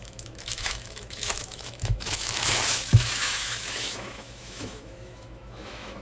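Empty foil trading-card pack wrappers crinkling as they are gathered up and crushed, for about a second and a half in the middle, with a couple of dull knocks on the table, the second one the loudest.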